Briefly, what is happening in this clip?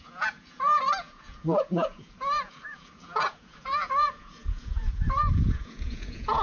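Canada goose honking.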